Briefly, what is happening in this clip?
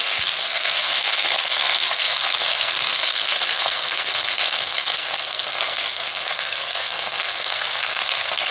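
Chopped taro leaves dropped into hot mustard oil in a kadai, setting off a loud, steady sizzle of oil frying under the leaves.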